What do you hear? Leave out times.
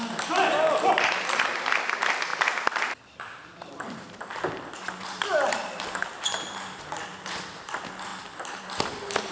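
Table tennis rallies: the celluloid-type ball clicking off the rubber bats and the table in quick succession, with voices calling out in between strokes.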